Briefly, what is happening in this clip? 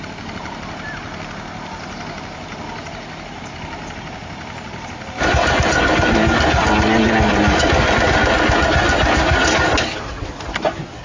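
Motorcycle engines idling faintly.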